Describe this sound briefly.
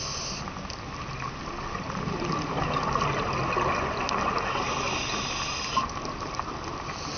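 Underwater scuba breathing.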